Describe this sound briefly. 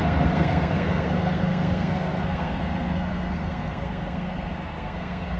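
Diesel multiple unit passing close.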